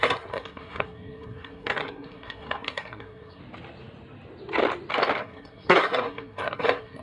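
Hand tools and steel engine parts clinking and clanking against each other in a string of separate sharp knocks, the loudest about five and six seconds in, as clutch parts are fitted onto a motorcycle engine.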